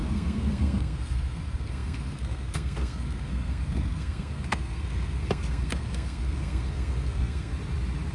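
Steady low rumble of an Embraer E175's cabin during boarding, its air and aircraft systems running with the engines not yet started, with a few sharp clicks spread through it.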